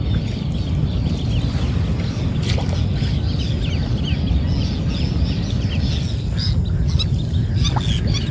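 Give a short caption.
A flock of birds calling.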